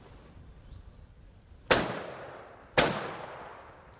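Two shots from a Browning Maxus semi-automatic shotgun, about a second apart, the gun cycling itself for the second shot; each report rings out and trails off over about a second.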